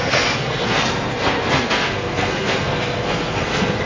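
Sushi restaurant's conveyor belt running, a steady mechanical rattle with a regular clatter a few times a second under a constant hum.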